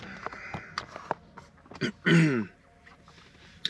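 A man clearing his throat once, a short sound falling in pitch a little over two seconds in, with a few soft clicks before it.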